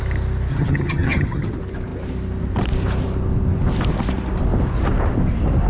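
Wind rumbling on a body-worn camera's microphone, with a faint steady tone, and a few sharp knocks and scrapes as a mesh landing net is handled against the boat's rail.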